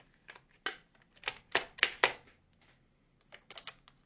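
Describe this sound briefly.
Clusters of sharp clicks from the dials and controls of a New Home Janome 641 sewing machine being turned by hand, with its motor not running.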